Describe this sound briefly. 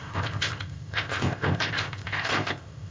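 A few irregular sharp clicks and knocks from the lock hardware of a PGT Commercial 3550 storefront entry door being thrown and tested, its bolt going into the hole freshly drilled in the floor.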